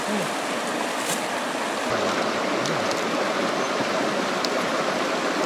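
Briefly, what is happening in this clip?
Shallow, rocky river flowing, a steady rush of water.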